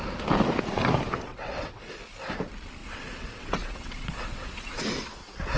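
Mountain bike rolling down a gravel forest road: tyres crunching over the stones and the bike rattling over small bumps, with wind on the handlebar-mounted microphone.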